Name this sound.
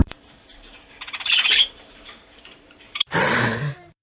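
snow leopard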